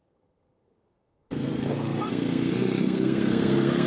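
Vehicle engine and street noise coming through a participant's video-call microphone, loud and steady, cutting in suddenly about one and a half seconds in.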